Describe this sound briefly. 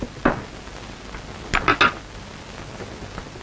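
Short sharp knocks and clacks of objects being handled on a table.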